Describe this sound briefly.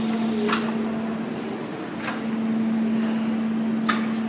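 High-frequency PVC welding machines at work.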